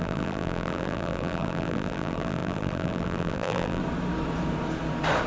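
Steady hum of commercial kitchen equipment with a faint held tone, broken by a sharp knock about three and a half seconds in and a lighter one near the end.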